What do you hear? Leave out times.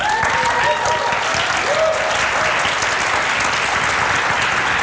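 An audience applauding steadily.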